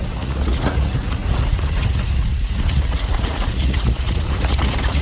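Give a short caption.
Wind buffeting the camera microphone as a low rumble while a mountain bike rides fast down a dirt trail, with tyre noise on dirt and roots and frequent short rattles and knocks from the bike.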